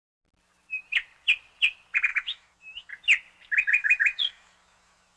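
A small bird chirping in two quick runs of sharp chirps, each lasting about a second and a half.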